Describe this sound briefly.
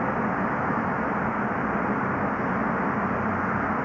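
Steady background noise with a faint low hum and no distinct events.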